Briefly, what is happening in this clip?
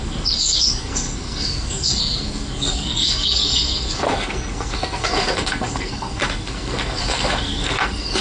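Small birds chirping in short, high, repeated trills.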